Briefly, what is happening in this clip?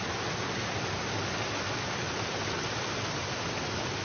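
Mountain waterfall: falling water making a steady, even rush with no breaks.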